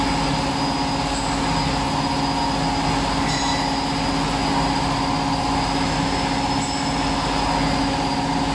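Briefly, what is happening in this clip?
Steady machine hum from an idling CO2 laser engraving machine and its fans, with a constant low tone and a thin high whine that wavers slightly.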